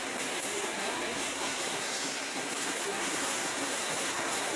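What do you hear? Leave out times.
Double-stack intermodal freight train passing close by: the steady noise of steel wheels rolling on the rails as the loaded well cars go by.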